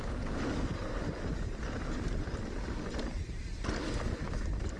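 Wind rushing over the camera microphone as a Trek Slash 8 full-suspension mountain bike rolls fast down a dirt trail, its knobby tyres rumbling over the ground with light rattles and clicks from the bike.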